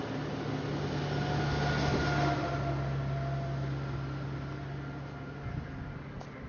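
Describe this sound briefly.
Road traffic passing close by.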